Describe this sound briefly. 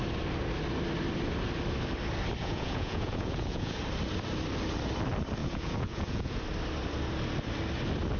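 Onboard sound of a rental kart's Honda GX390 single-cylinder four-stroke engine running hard, with steady wind noise on the microphone.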